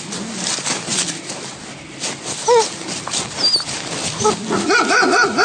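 Bernese Mountain Dog puppy giving one short whine about three seconds in, then a quick run of yips and whines near the end, over the crunch and rustle of dry grass.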